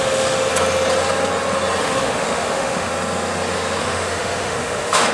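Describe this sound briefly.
Hyundai 180LC-7 crawler excavator running steadily with a constant whine while it works a demolition grapple in rubble.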